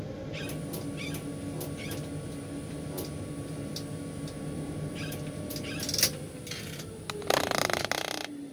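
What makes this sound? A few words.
tower crane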